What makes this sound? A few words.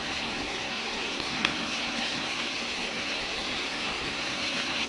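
frying food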